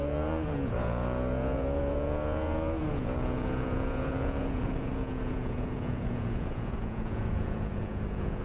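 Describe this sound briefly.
Motorcycle engine pulling away.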